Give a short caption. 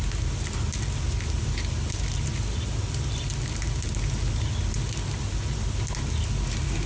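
Budgerigars pecking at and cracking seeds from a hand.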